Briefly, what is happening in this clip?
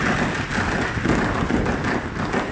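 Many fireworks and firecrackers going off at once: a dense, continuous crackle of rapid pops and bangs.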